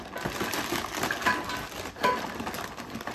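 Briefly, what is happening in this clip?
A clear plastic packaging bag crinkling and crackling as hands open it and pull out a rubber toilet seal, in many small irregular crackles.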